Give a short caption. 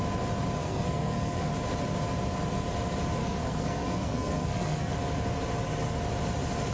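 The EMD 567 diesel engine of an NZR DA class locomotive running steadily under way, heard from inside the cab, with a steady whine over the engine sound.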